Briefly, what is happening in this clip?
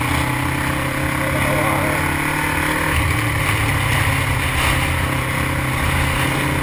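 Motorcycle engine running at road speed, heard from the bike itself, with wind rushing over the microphone. The engine note shifts pitch a few times as the throttle or gear changes.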